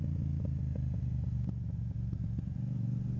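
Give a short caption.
Yamaha MT-07's parallel-twin engine through an Akrapovic titanium exhaust with the dB killer removed, running under way.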